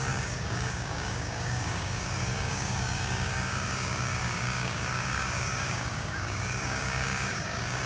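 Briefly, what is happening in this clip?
An engine idling steadily, with a repeated wavering, rising-and-falling note over it.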